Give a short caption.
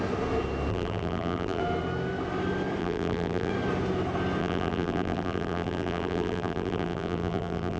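Cabin sound of a New Flyer D60LFR articulated bus under way, its Cummins ISL9 diesel engine and Allison B500R automatic transmission running.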